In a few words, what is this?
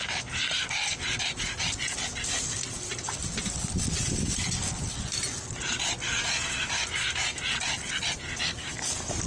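dog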